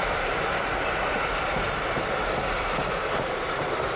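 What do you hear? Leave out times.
Heritage steam train running on the line.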